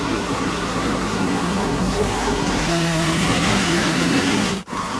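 A vehicle's low, steady motor hum whose pitch shifts slightly about halfway through, cut off abruptly near the end.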